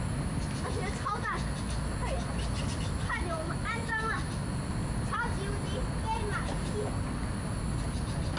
台東森林公園, Taitung City - Children
In the park, Children's play area
Zoom H2n MS+ XY